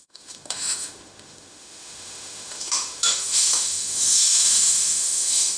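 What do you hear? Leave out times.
Fritters sizzling in hot oil in a stainless steel kadai, with a steel slotted spoon clinking and scraping against the pan.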